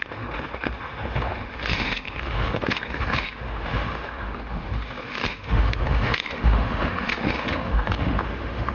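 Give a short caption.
Whitewater rapids rushing and splashing over a kayak's bow and the camera mounted on it, with sharp slaps of water on top.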